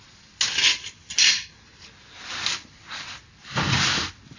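Metal parts and tools being handled under a car: two sharp metallic clanks, the second the loudest, then softer scraping and shuffling.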